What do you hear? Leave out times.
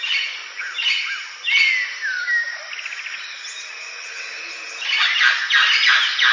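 Montezuma oropendolas calling at their nesting colony.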